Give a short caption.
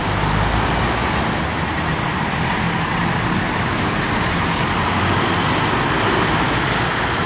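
Steady street traffic noise.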